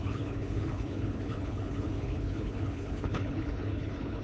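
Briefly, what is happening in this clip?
A steady low hum with a faint steady tone running through it, over a light hiss.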